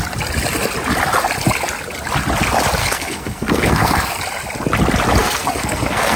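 Wind buffeting the microphone outdoors, with irregular rustling and knocking noises.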